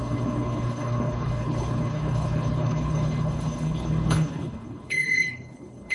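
Microwave oven running with a steady hum, which stops with a click about four seconds in. Then come the end-of-cycle beeps, one high beep about every second, three of them, signalling that the heating time is over.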